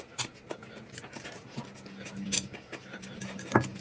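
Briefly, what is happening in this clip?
Close-up eating sounds: chewing and biting into rolled thin wheat pancake wraps, with scattered short clicks of chopsticks against plates and bowls.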